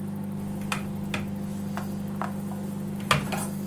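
A spoon clicking and scraping against the plastic pot of a Tupperware micro pressure cooker while cooked chickpeas are scooped out onto a chopping board: about six light clicks and taps, the loudest a little past three seconds in, over a steady low hum.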